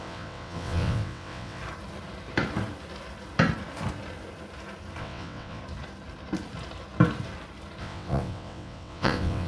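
Wooden spoon stirring spaghetti into a stainless steel pot of simmering sauce, over a steady sizzle, with about six sharp knocks of the spoon against the pot.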